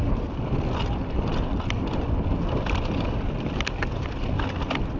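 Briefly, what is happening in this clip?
Wind roaring over an action camera's microphone on a fast mountain-bike descent, with the bike clattering and knocking over rough dirt trail throughout.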